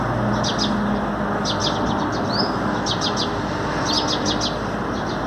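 Small birds chirping in short bursts of rapid high notes, about six times, one with a quick rising sweep: a male sunbird singing, with house sparrows chirping. A steady low hum runs underneath.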